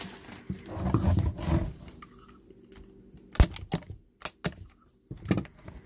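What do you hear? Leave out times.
Plastic shrink wrap being cut, torn and crinkled off a metal trading-card tin, with irregular rustling and clicks of the tin being handled.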